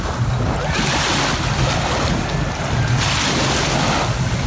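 Small waves lapping and washing up onto a sandy shore, with wind buffeting the microphone. The wash swells a little after three seconds in.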